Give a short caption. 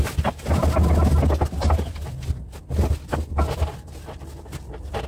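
Insulated wire being worked and pulled through a homemade wire stripper at a bench vise: scattered clicks and knocks of wire and tools.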